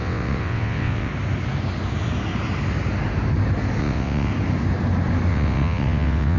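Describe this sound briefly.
Road traffic on a highway: a steady low engine hum with tyre noise, slowly growing louder.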